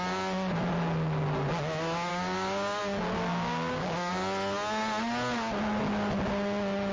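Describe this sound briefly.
Onboard sound of a Star Mazda open-wheel race car's Mazda rotary engine at racing speed, its pitch repeatedly climbing under acceleration and dropping back through gear changes and braking for corners.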